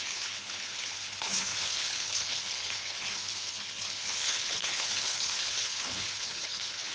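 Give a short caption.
Sliced potatoes and red onions sizzling in hot oil in a wok, turned over with a wooden spoon that scrapes and knocks against the pan now and then.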